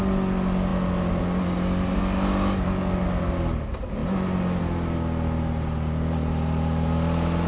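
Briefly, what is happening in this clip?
Stock 2007 Suzuki DL650 V-Strom's 645 cc V-twin under way, its engine note climbing and falling with the throttle, broken by several quick dips where the pitch drops and climbs again. It is heard close up from under the pillion seat.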